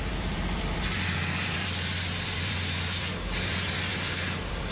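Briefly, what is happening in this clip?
Hitachi EX3600 mining excavator's 16-cylinder diesel engine running steadily up close: a deep, even hum under a loud rushing hiss.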